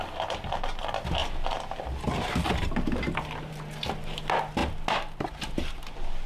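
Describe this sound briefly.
A golden retriever eating dry food from a steel bowl on a wooden porch: crunching and the bowl knocking about, mixed with footsteps and knocks on wooden boards.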